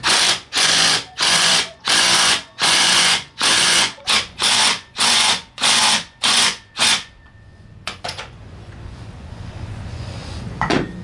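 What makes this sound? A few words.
impact wrench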